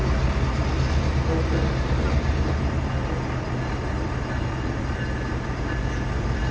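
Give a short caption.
Diesel-electric locomotive running with a steady low rumble as it pulls slowly away across the yard.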